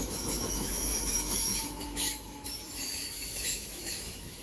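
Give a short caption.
Freight train passing close by at a grade crossing.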